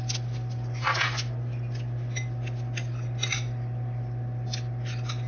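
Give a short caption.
Light food-handling sounds: soft rustles and scattered small taps as crumb-coated fish patties are pressed and set down on a parchment-lined baking tray, with a few sharper clicks, over a steady low hum.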